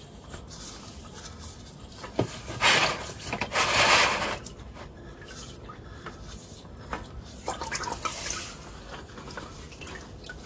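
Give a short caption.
Engine oil dripping and trickling from a Toyota RAV4's cartridge oil filter housing as the filter canister is spun off by hand, mixed with irregular handling and scraping noises.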